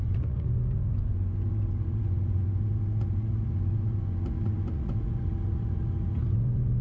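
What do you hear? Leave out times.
Diesel engine of a 3-tonne JCB mini excavator running steadily under hydraulic load, heard from inside the cab.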